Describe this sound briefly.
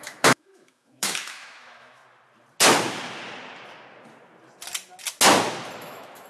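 Rifle shots fired one at a time.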